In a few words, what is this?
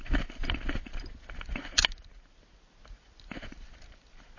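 footsteps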